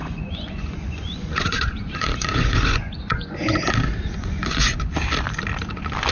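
Footsteps crunching and scuffing over loose brick rubble and wooden debris, irregular, with a sharp knock about halfway through.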